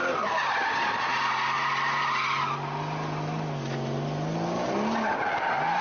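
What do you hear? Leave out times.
Nissan Cefiro A31 drift car heard from inside the cabin: its engine revs rise and fall over and over as it slides, with tyres squealing.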